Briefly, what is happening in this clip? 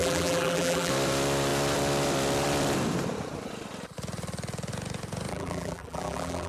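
Small gas-engine drift kart engines running hard through laps, revving up and down over and over as the karts drift.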